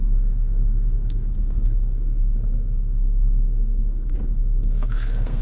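Steady low rumble of a car heard from inside the cabin, with a few faint clicks.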